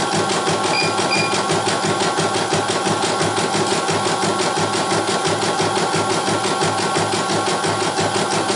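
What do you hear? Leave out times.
CNY E900 computerized embroidery machine stitching a design: a fast, steady needle rhythm with the hoop carriage moving.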